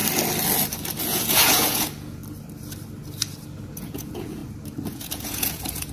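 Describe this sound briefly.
A cardboard parcel being opened by hand.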